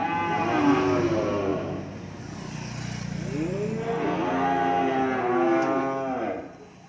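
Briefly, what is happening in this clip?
Cream-coloured calf bawling in long, wavering moos as it is led off a truck.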